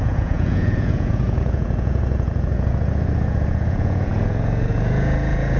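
Indian Super Chief Limited's Thunder Stroke 116 V-twin pulling away from a stop and accelerating, its engine note rising gradually. The bike is in tour mode, which dulls the throttle response.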